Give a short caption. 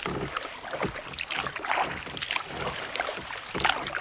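Kayak paddle strokes in calm river water: irregular splashes and drips from the paddle blades, over a steady wash of moving water.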